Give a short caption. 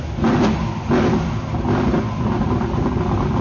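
A 522 cubic-inch twin-turbo big-block Chevrolet V8 is started, heard from inside the cabin.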